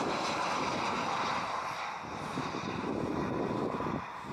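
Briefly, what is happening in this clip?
Jet engines of Airbus airliners running on the runway, a loud steady roar.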